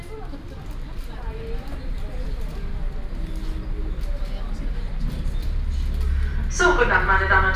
Frankfurt Airport, Germany - (428) Flight announcement at Frankfurt airport
Flight announcement played in the airport shuttle bus.
recorded with Soundman OKM + Sony D100
sound posted by Katarzyna Trzeciak